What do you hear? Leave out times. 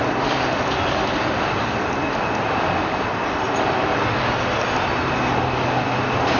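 New York City subway train approaching along an elevated steel structure: a steady, loud rumble of wheels and motors, with a faint steady hum underneath.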